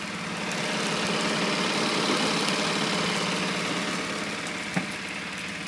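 Dry grass and scrub burning and crackling over the steady hum of an idling engine, with two sharp pops near the end, a second apart.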